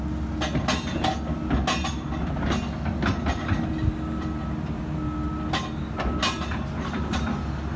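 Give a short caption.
Kobelco SK170LC-10 excavator's diesel engine and hydraulics running steadily under load as it digs, with a whine that shifts in pitch now and then.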